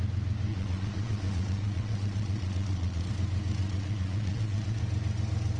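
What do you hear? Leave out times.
Florida East Coast Railway diesel locomotives pulling a departing intermodal freight train past at close range: a loud, steady low engine drone.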